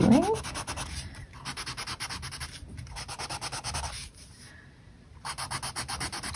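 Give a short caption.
Yellow coloured pencil shading over letters on paper: rapid back-and-forth scratching strokes.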